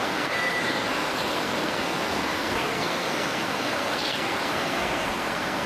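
Steady outdoor background hiss from the forest. A short faint whistle comes about half a second in, and a few faint, brief high bird chirps follow in the middle of the stretch.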